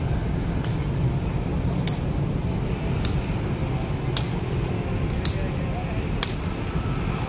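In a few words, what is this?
shuttlecock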